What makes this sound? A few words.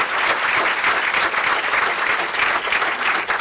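audience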